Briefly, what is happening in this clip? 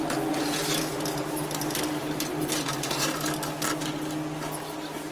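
Thin steel wire mesh of a TV antenna's grid reflector clicking and tapping against a wooden tabletop as it is bent and pressed flat by hand, in irregular light clicks. A steady low hum runs underneath.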